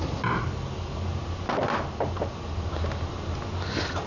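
Light knocks and clatter of a metal candy press, rubber mold and metal tray as maple sugar candies are pressed out of the mold: one sharper knock about half a second in, then a cluster of smaller knocks around two seconds.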